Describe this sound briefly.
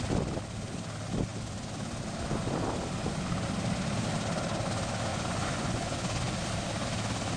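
Sikorsky S-61 twin-turbine helicopter hovering low over water: a steady, loud rotor and turbine noise with a continuous hiss of rotor downwash.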